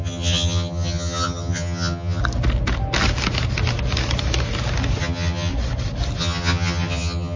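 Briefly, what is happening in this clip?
Close-up crunching of popcorn being bitten and chewed, in many short sharp crunches over a low steady hum.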